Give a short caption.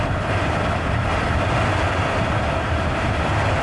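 A 1999 Kawasaki ZX-9R riding at a steady cruise: its inline-four engine runs steadily under a constant rush of wind and road noise.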